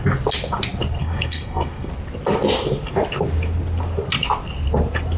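Close-up eating sounds: wet chewing and lip smacks from someone eating steamed momo dumplings, heard as scattered short clicks and smacks.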